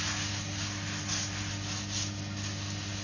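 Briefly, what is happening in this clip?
Soft rubbing and handling noises over a steady low hum in a small tiled bathroom.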